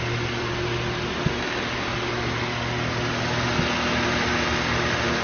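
Steady low hum over an even hiss: room background noise from a running fan or appliance, with a faint tick about a second in.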